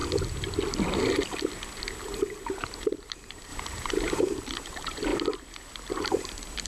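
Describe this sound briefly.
Water sloshing and gurgling around an underwater camera while snorkeling, in short uneven swells with scattered sharp clicks.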